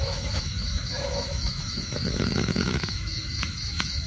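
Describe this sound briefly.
Insects, crickets by the sound of it, trilling steadily in a fast, even pulse, over a low rumble of background noise.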